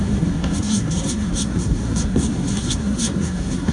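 Dry-erase marker scratching and squeaking across a white board as words are written, a quick faint run of short strokes.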